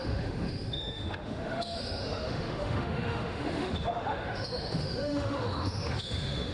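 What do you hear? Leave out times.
Basketball being dribbled on a hardwood gym floor, with short high sneaker squeaks and players' and spectators' voices ringing in a large hall.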